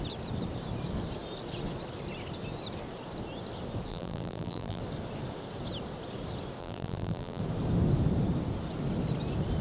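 Wind buffeting the microphone in uneven gusts, strongest about eight seconds in, over a steady high-pitched chirring and scattered faint chirps from insects and birds in a meadow.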